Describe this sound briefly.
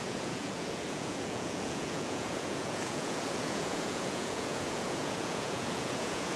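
Steady, even rush of ocean surf, with no distinct wave breaks standing out.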